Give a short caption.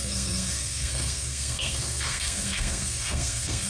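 Hot frying grease sizzling faintly on the stove, with scattered small clinks and taps of utensils against pots and a low steady hum underneath.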